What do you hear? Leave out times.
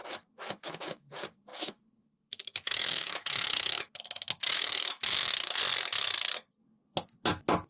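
Small magnetic balls clicking sharply as they snap together one after another.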